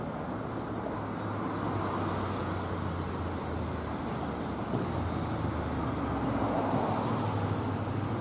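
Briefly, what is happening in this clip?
Flexity low-floor tram approaching along a city street and running past close by, its drive hum under steady road-traffic noise.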